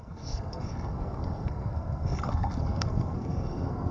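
Choppy water lapping close to the microphone, with wind buffeting it in a steady low rumble and a few faint ticks.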